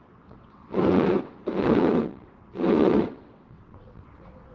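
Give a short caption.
A portable bank ramp being shoved and dragged across wet asphalt in short pushes.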